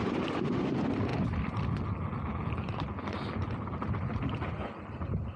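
Mountain bike riding fast downhill: steady rush of wind on the microphone and knobby tyres rumbling over the trail, with a louder rattle over wooden boardwalk slats in the first second or so, then a few scattered clicks and knocks from the bike over the dirt.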